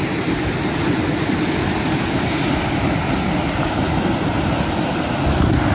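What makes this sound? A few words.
floodwater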